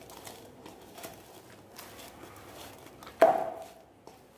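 Hands kneading soft, oiled flour dough in a stainless steel bowl: soft pats and squishes, with one loud knock about three and a half seconds in that sets the steel bowl ringing briefly.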